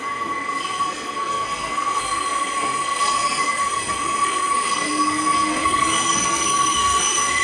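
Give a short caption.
New York City Subway R train moving along the platform, its steel wheels squealing on the rails with a steady high-pitched whine that grows louder throughout.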